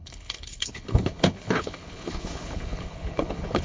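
Rapid light clicks, rattles and rustling, handling noise close to the microphone, starting suddenly just after the start over a steady outdoor hiss.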